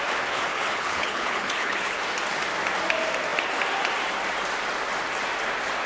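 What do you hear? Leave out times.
Audience applauding steadily, with a few faint voices among the clapping.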